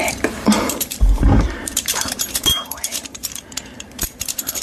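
Close-miked clicks and clinks of a glass bottle being picked up and handled, with a short ringing glass clink near the middle and a soft low thump about one and a half seconds in.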